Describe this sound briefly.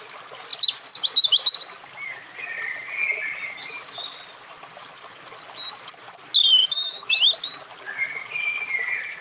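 European robin singing.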